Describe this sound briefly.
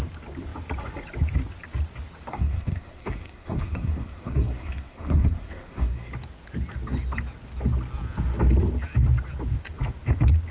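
Irregular knocks, clicks and rustling of fishing tackle being handled aboard a kayak, over a low, uneven rumble.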